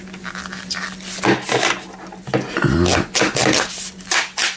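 Sharp plastic clicks and knocks from an Edifier gaming headset being handled and flexed: a couple about one and a half seconds in, then a quick run of clicks through the last two seconds.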